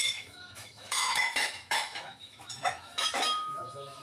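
Crockery and cutlery clinking and knocking: a quick run of sharp knocks about a second in, then a few more near the end, one leaving a brief ringing tone.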